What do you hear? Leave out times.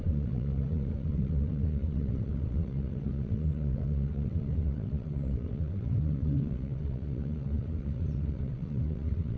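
Steady low rumble of distant engine noise outdoors.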